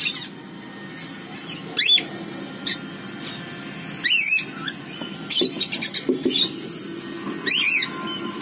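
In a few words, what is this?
cockatiel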